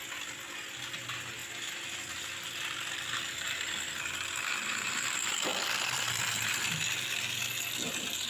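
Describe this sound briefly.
Battery-powered Rail King Intelligent Classic Train toy locomotive running on its plastic track, its small motor and plastic gears whirring and the wheels rattling along the rails.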